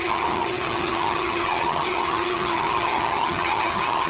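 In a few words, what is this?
hair dryer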